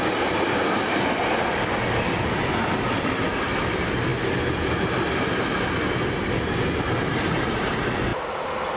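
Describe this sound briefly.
Container freight train wagons passing close by at speed: a steady, loud rush of wheels on rail.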